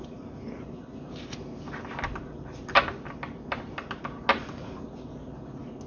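Scattered light clicks and taps of small lab containers being handled on a benchtop, a dropper bottle and microtube, as a reagent is added, over faint room hum. The clearest clicks come about two and a half seconds in and again about four seconds in.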